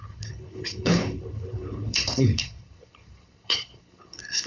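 A few sharp clicks and cracks of crawfish shell being picked apart by hand and mouth, with soft wet eating sounds between them and a pause of about a second and a half in the middle.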